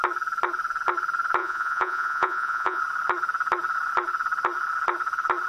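Toad giving a long, unbroken trill with sharp ticks repeating evenly about twice a second.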